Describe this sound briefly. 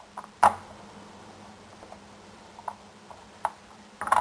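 A few scattered light clinks and taps of metal or glass from laboratory apparatus being handled.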